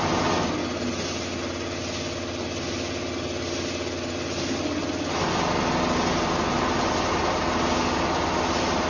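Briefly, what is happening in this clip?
Richpeace four-head CNC sewing machine running, its needles stitching at a fast even rhythm over the hum of the drive.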